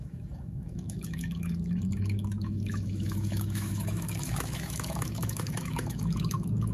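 Soaking water from brown rice pouring through a stainless steel mesh strainer and splashing into a plastic bowl below, a steady stream with drips that gets louder about one and a half seconds in.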